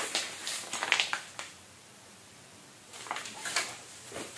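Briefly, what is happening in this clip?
Clear plastic packaging of a packed suit crinkling and rustling as it is handled and opened, in irregular bursts.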